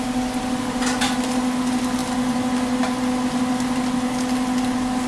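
Steady, even hum of a kitchen appliance motor, a low tone with fainter higher overtones, over a soft hiss.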